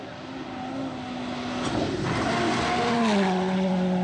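Rally car engine running at high revs, growing louder as the car closes in on a gravel road, with a burst of tyre-on-gravel noise about two seconds in. About three seconds in the engine pitch drops and stays lower while the car is close.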